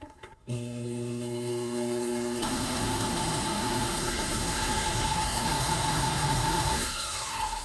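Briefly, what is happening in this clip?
Small CNC mill cutting brass. A few light handling clicks come first as the brass tube goes into the rotary chuck.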